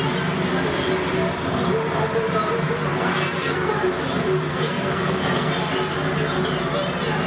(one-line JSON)
{"title": "Ujezd, Phone Booth", "date": "2011-05-18 09:17:00", "description": "VNITRUMILIMETRU\nIts site-specific sound instalation. Sounds of energic big cities inside bus stops and phone booths in small town.\nOriginal Sound of Istambul by\nAdi W.", "latitude": "49.47", "longitude": "17.12", "altitude": "223", "timezone": "Europe/Prague"}